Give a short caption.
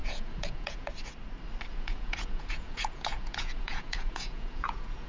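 Wooden spoons clicking, tapping and scraping against a glass jar and a wooden cup while a thick white culture is spooned into a jar of milk.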